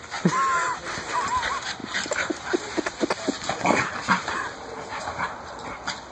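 Two dogs play-fighting, giving high-pitched whining cries about half a second in, then a run of short yips and grunts. The noise dies down over the last two seconds.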